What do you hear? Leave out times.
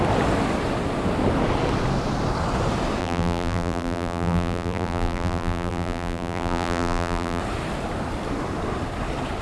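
Sea surf washing and breaking against rocks below, swelling and easing with each wave, with wind buffeting the microphone.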